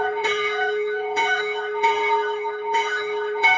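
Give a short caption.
A single 80 kg bronze church bell, cast by Miklós Gombos in 2006, swinging by electric drive on a raised yoke with a falling-type clapper.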